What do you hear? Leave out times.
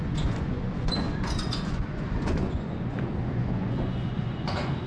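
A vehicle crossing the bridge: a steady low engine hum under irregular sharp clanks and bangs, with a few brief high squeals.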